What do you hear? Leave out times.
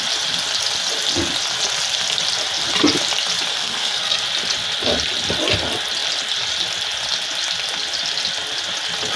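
Chopped red onions sizzling in hot mustard oil in a blackened kadai: a steady frying hiss with a few small pops.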